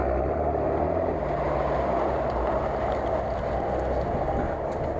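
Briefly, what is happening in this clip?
Off-road vehicle engine running steadily under load, with a low rumble as the vehicles drive through snow.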